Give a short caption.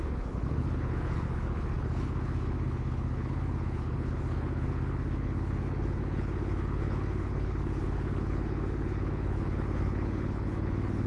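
Honda Africa Twin CRF1100L's parallel-twin engine running at road speed over a steady rush of wind and road noise.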